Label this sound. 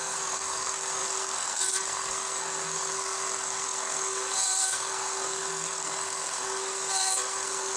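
router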